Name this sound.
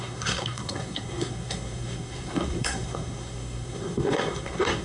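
makeup items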